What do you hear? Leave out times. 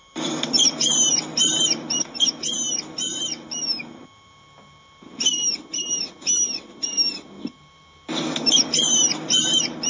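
Rodent squeaking.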